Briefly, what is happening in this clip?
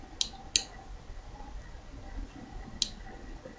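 Computer mouse clicking.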